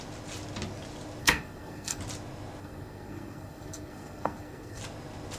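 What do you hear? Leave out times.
Bamboo sushi-rolling mat rustling and clicking softly as hands press it around a sushi roll and unroll it.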